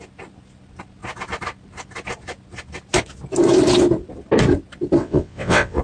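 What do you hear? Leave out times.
Kitchen food preparation: irregular light taps and scrapes of a knife or utensil.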